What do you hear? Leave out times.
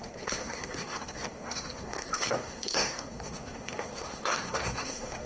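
Perforated edge tabs being torn by hand off a Canon Selphy photo print: a few short, sharp paper snaps and rips with light crinkling between them.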